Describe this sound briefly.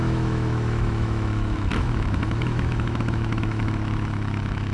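Aprilia Shiver 900's 90-degree V-twin engine heard on board while riding.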